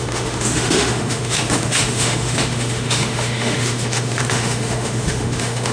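Light scuffling and tapping as beagles shift about in a plywood whelping box, with a few sharper knocks about half a second in, over a steady low hum.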